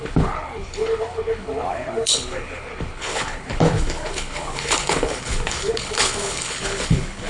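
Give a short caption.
A shrink-wrapped cardboard trading-card box being unwrapped and opened: plastic wrap crinkling and tearing, with irregular sharp clicks and taps from the cardboard being handled.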